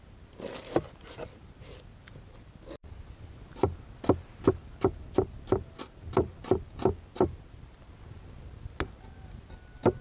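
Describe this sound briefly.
A broad cleaver-like knife chopping onion on a wooden board.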